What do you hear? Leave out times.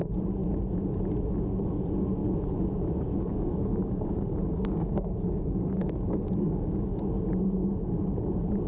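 Steady low wind rumble buffeting an action camera's microphone on a road bike climbing at around 20 km/h, with faint scattered ticks.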